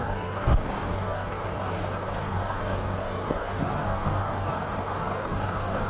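Steady hiss with a low hum from an old optical film soundtrack. There is a sharp click at the start and a short thump just under a second in.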